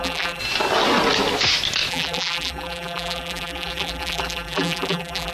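Sharp metallic clicks and handling noises of pistols being handled and checked, a few irregular clicks with the loudest about one and a half seconds in and about four and a half seconds in.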